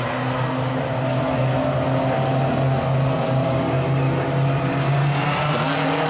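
A pack of mini stock race cars at speed, their four-cylinder engines blending into one steady, loud drone that rises slightly in pitch as they go through the laps.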